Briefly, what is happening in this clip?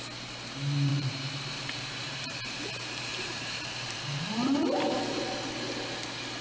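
Northern resident killer whales of the A30 matriline calling, picked up underwater.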